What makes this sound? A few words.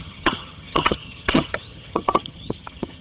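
hatchet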